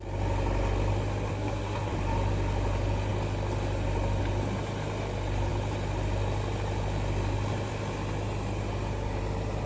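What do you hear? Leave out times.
Heavy diesel engines idling steadily, a JCB 3DX backhoe loader and a tractor side by side.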